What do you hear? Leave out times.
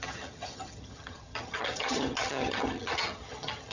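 Light metallic clicking and ticking in quick runs.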